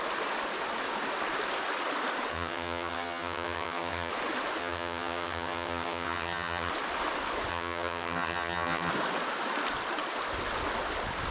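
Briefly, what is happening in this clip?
Fast river current rushing steadily over stones, with a few brief low rumbles.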